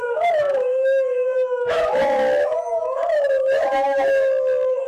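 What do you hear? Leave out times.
Dogs howling in long, wavering, overlapping howls that go on almost without a break.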